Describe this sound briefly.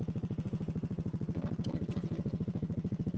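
Small engine of a ride-on backyard railroad locomotive running steadily as the train rolls along the track, with a few sharp clicks from the cars on the rails.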